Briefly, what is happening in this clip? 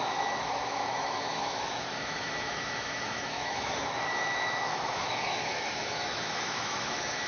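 Handheld hair dryer running steadily, blowing on a cellophane shrink-wrap bag to shrink it, with a steady high whine.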